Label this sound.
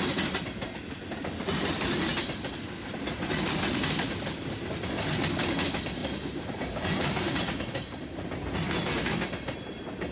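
freight train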